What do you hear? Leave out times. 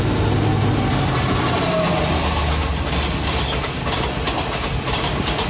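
Diesel train of the State Railway of Thailand running, with a steady low engine drone.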